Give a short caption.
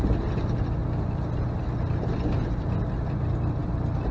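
Steady drone of a semi truck's diesel engine and road noise heard from inside the cab while driving.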